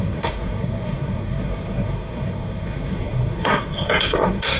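A spoon clinking against the pot while stirring: one light clink about half a second in, then a quick run of four or five clinks near the end.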